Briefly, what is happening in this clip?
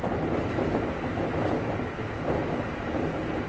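Steady running noise of an electric commuter train at speed, heard from inside the leading car: a continuous rumble of wheels on rail.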